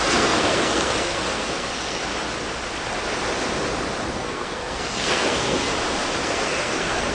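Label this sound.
waves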